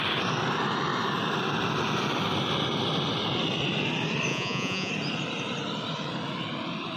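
Gas torch fed from a cylinder, burning with a steady rushing roar. The flame is playing on a metal tool on the ground. The sound starts abruptly.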